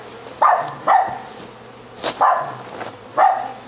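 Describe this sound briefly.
A dog barking repeatedly, about nine barks, over the steady hum of a clustered honey bee swarm.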